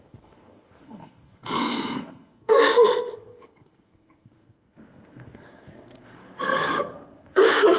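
A woman crying and sobbing: two sobs, each a sharp gasping intake of breath followed by a louder voiced, shaky outbreath.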